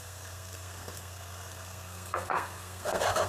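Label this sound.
frying pan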